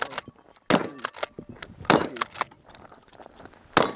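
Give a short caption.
A shot timer's start beep.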